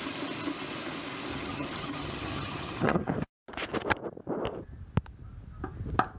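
Tap water running hard from a faucet into a small saucepan in a stainless steel sink, a steady rush that stops about three seconds in. Then come a few light clicks and knocks as plastic food containers are handled.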